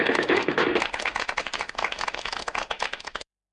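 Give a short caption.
Applause.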